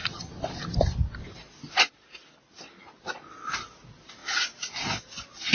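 Scattered rustles, scrapes and light knocks of handling a wicker basket: carried along a dirt path at first, then set down and rummaged through by hand.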